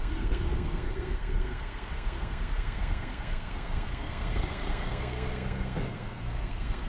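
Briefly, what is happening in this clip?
Fendt 1050 Vario tractor's 12.4-litre MAN six-cylinder diesel running under load while it drives the Brent 1596 grain cart's unloading auger, with corn pouring out of the spout.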